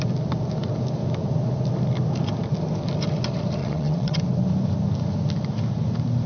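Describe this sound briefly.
Whitetail buck eating from a feed trough close to the microphone: a quick, irregular run of small crunches and clicks as he nuzzles and chews the feed. A steady low hum runs underneath.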